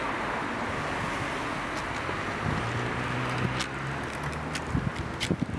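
Steady road traffic noise with a motor vehicle's engine running, and a few sharp clicks in the second half.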